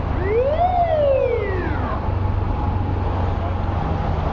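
An ambulance siren sounds one rising-then-falling wail: up for about half a second, then down over the next second. Under it is the steady running of a Yamaha YBR125 motorcycle and road noise.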